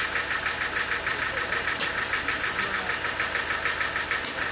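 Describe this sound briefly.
Homemade portable sawmill running steadily while teak is fed through it: a continuous mechanical drone with a fast, even pulse.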